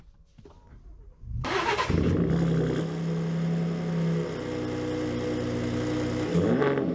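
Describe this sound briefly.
A few clicks and knocks.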